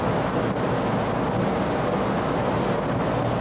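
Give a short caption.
A ferry under way: a steady low engine hum beneath an even rushing noise that does not change.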